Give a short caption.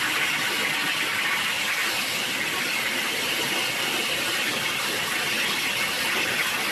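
Abrasive waterjet cutting a metal plate with 80-grit garnet at about 20,000 to 25,000 psi: a loud, steady hiss of the jet tearing through the plate and spraying into the catch tank.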